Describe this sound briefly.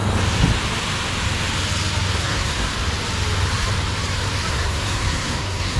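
New Holland tractor running steadily while working a McHale Fusion 4 round baler-wrapper in silage.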